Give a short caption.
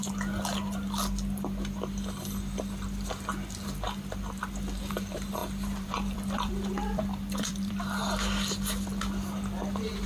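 Close-up eating of spicy butter-garlic giant freshwater prawns: biting and chewing with wet mouth smacks and many small clicks.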